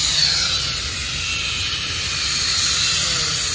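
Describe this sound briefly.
Syma X5C-1 toy quadcopter's motors and propellers whining in low flight.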